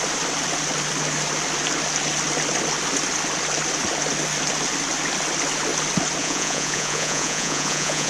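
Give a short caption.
Steady rush of a small mountain stream flowing over rock.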